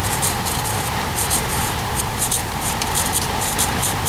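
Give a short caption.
Black marker pen scratching across paper in many quick, short strokes, faint, over a steady low hum.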